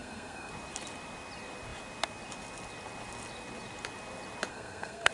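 Collared peccary rooting in dry, stony soil: a handful of sharp, scattered clicks and knocks of stones and grit over a steady faint hiss, the loudest near the end.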